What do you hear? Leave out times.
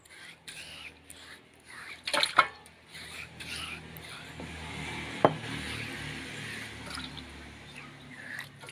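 Wet hand scraping and wiping ground green-pepper paste off a flat stone grinding slab, with water splashing and dripping as the hand is rinsed in a steel bowl.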